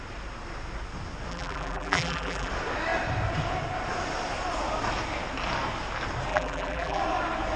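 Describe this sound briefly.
Ice hockey play: a handful of sharp cracks of sticks and puck striking.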